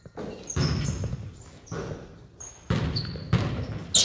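Basketball bouncing on a hardwood gym floor as it is dribbled up the court: about five irregular, echoing bounces.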